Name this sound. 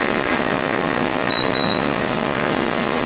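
air conditioner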